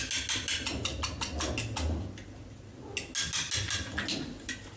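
Rapid sharp clicks or crackles from a small object being handled, in two runs with a pause of about a second between them, about two seconds in.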